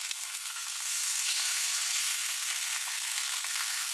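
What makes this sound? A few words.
frying food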